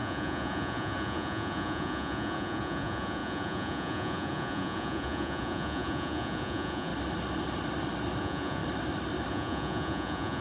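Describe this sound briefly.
Boeing 737 MAX 8 jet whine, a steady sound made of several high tones.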